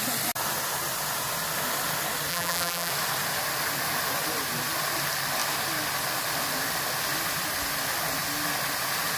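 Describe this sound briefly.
Water jetting high into the air from a burst pipe in the road, a steady, unbroken rush of spray falling back onto the wet tarmac.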